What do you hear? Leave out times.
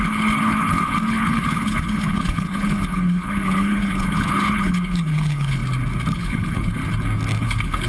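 Citroën Saxo VTS N2 rally car's 1.6-litre 16-valve four-cylinder engine, heard from inside the cockpit at stage pace over steady road noise.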